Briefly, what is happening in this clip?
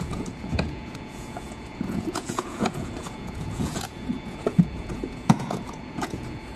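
Irregular clacks, taps and knocks of a PP hollow corrugated plastic sheet being folded into a box by hand, its flaps bent and pressed into place.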